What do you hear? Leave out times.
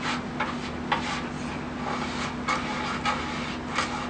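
Silicone pastry brush stroking grease over a nonstick metal baking pan: soft, irregular brushing swishes and light ticks against the metal.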